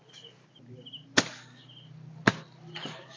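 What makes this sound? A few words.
tent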